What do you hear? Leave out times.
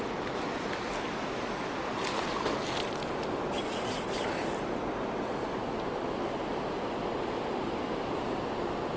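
Steady rushing of a broad, fast-flowing river.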